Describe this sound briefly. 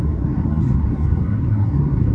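Boeing 737 MAX 8's CFM LEAP-1B engines and airflow heard inside the cabin during the climb after takeoff.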